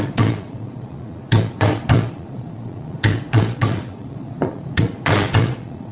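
Stone pestle pounding shallots and garlic in a black stone mortar: sharp knocks in quick groups of three or four, a group about every second and a half.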